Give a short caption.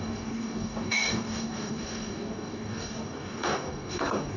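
A large knife knocking and clinking against a cutting board while a rack of ribs is cut apart between the bones.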